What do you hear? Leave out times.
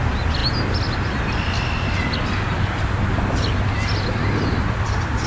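Wild birds chirping and calling, many short high calls scattered throughout, over a steady low rumble.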